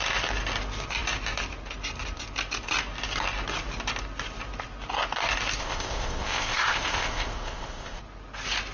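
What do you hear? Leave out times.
Paper cut-outs and a card panel being handled and shuffled on a cutting mat: short, irregular rustles and light taps with quiet gaps between them.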